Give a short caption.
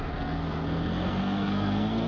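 Honda ATV engine pulling under load.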